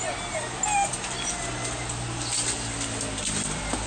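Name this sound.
dog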